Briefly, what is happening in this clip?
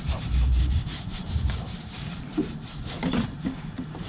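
A garden hose being dragged and handled.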